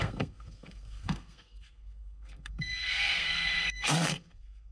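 Cordless drill-driver driving a screw into a plastic floor trim panel: a steady whine for about a second, then a short, louder burst as it stops. Before it, a few light knocks as the plastic trim is set in place.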